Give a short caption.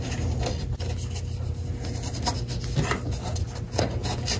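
Round file rasping in short, faint, irregular strokes around the edge of a freshly drilled 3/4-inch hole in a truck cab's sheet steel, deburring it so the rubber grommet won't tear.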